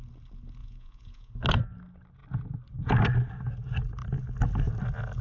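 Underwater movement noise of a freediver with a speargun: a sudden knock about a second in, then a continuous rush of water and rubbing with uneven peaks as he pushes off the bottom and swims upward.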